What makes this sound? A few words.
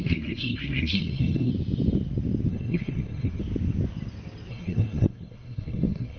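bird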